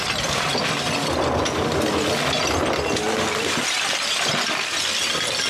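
MultiOne mini loader's bucket shoving into a pile of broken terracotta roof tiles, the fragments clattering, clinking and scraping against each other and the steel bucket without a break, with the loader's engine running underneath.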